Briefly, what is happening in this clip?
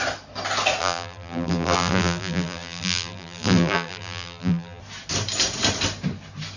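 Irregular kitchen clatter while cooking: a dozen or so sharp knocks and clinks of pots, dishes and utensils being handled.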